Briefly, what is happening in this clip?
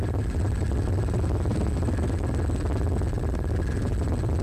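Helicopter rotor and engine noise heard on board: a steady, unbroken low drone.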